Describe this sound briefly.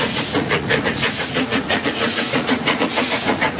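LMS Royal Scot class 46115's three-cylinder 4-6-0 steam engine starting away, with loud steam exhaust chuffs and hiss.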